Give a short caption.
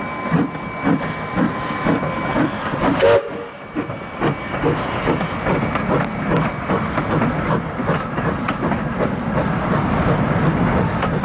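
Steam locomotive pulling away.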